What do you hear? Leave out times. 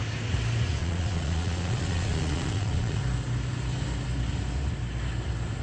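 Toyota Tacoma pickup driving along a dirt trail: a steady low engine hum under continuous tyre and road noise, picked up through the open side window.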